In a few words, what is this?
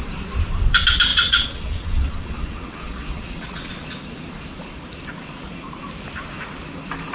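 insects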